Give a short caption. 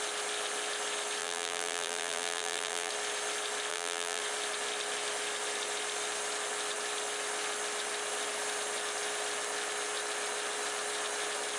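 Belt grinder with an 800-grit slack belt running steadily for knife sharpening: a constant hum with an even high hiss, unchanging throughout.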